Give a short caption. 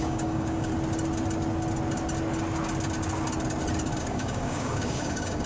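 Ikarus 256.50 coach's Rába D10 six-cylinder diesel engine running while the bus drives along, heard from inside the bus, with a steady rumble and road noise. A whining tone over it wavers slowly up and down in pitch.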